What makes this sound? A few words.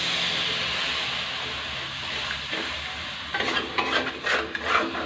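frying food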